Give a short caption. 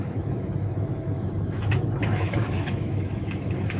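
Shantui SE135 hydraulic excavator's diesel engine running steadily close by.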